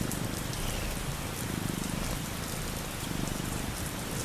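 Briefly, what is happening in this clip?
Steady rain falling with thunder.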